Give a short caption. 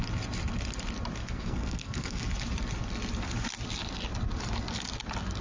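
Plastic courier mailer bag crinkling and rustling in rapid crackles as hands pick at it and pull it open, with a steady low rumble underneath.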